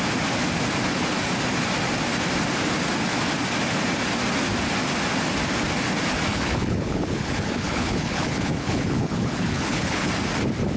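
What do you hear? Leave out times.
Steady rushing of a mountain waterfall.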